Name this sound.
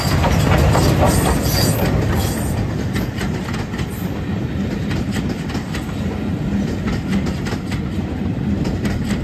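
steam train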